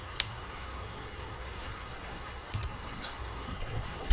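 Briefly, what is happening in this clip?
Computer mouse clicking.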